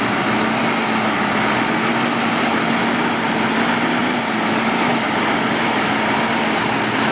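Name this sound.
truck engine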